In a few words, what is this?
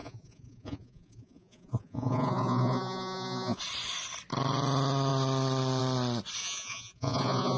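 dog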